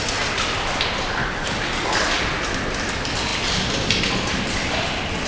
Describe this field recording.
Intérieur de galerie de ce La Coupole, gouttes d'eau et ruissellement dans ces galeries de craie calcaire, à l'acoustique tout à fait particulière. Ces galléries sont pour certaine pas entièrement "coffrées de béton" à la fin de la seconde guerre mondiale. Original recording, sd mix pré6II avec 2xDPA4021 dans Cinela Albert ORTF